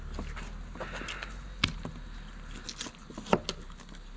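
A fillet knife cutting through a flounder behind the head. A few sharp knocks and clicks come as the blade works through the bone and the fish is turned over on the cutting board, over a low steady hum.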